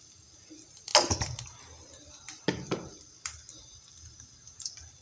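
A few light knocks and clicks of kitchen utensils being handled at a kadhai on a gas stove. The loudest comes about half a second in and a double knock follows around two and a half seconds in, over a faint steady hiss.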